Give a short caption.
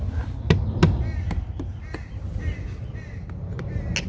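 Sharp taps of an inspector's probing tool against the house's wall or trim.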